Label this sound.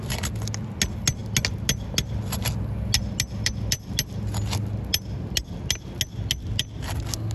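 hammer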